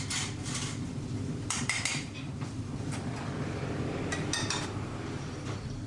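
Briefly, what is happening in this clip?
Commercial kitchen: a steady low rumble from the range, with metal tongs, pans and utensils clinking and clattering several times.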